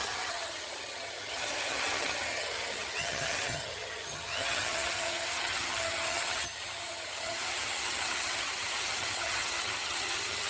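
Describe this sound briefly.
Electric drill spinning a wire cup brush against a motorcycle piston crown, scrubbing off carbon deposits. The motor's pitch repeatedly sags and recovers as the brush is pressed on and eased off.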